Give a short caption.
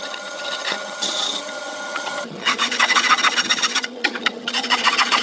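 Band saw running with a steady whine as it cuts into a wooden board.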